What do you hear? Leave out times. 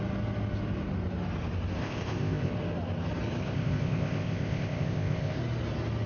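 Toyota Hilux pickup's engine running hard under load as its rear wheels spin in soft sand and spray it out, while it is pulled free on a recovery strap.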